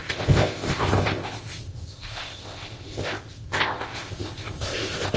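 Sheets of paper being shuffled and slid over a wooden tabletop: a few short, soft rustles and scrapes.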